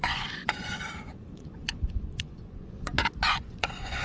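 Camp cooking gear being handled: sharp clicks and knocks with scraping, plus two rustling patches about a second long, one near the start and one near the end, over a low rumble.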